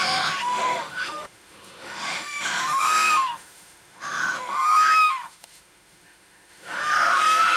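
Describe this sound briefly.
Swans calling in repeated bouts of short, rising-and-falling notes.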